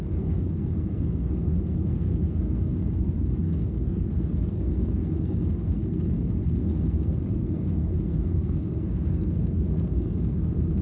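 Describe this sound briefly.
Steady low rumble of airliner cabin noise, engines and airflow heard from a window seat as the plane comes in to land.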